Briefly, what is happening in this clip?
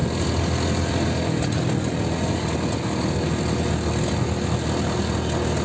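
Motorcycle engine running steadily under way.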